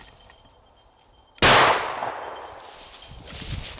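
A single shotgun blast fired at a flushing ruffed grouse about one and a half seconds in, sudden and very loud, its report fading through the woods over the next second or so.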